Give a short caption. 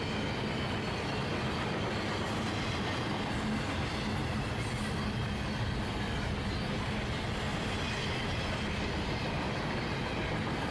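CSX intermodal freight train's double-stack container cars rolling past steadily, steel wheels on the rails making a continuous loud clatter.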